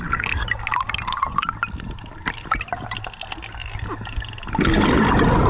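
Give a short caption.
Scuba diver's regulator breathing heard underwater.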